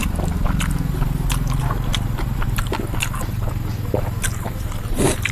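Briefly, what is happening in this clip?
Close-miked chewing of rice and fried small river fish, with many short wet mouth clicks and lip smacks throughout.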